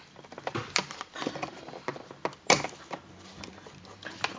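Scattered small clicks and taps of fingers handling a pull cord and the metal end fitting of a corded curtain track, with one sharper click a little under three seconds in.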